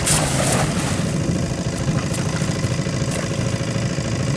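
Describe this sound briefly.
An engine running steadily at idle.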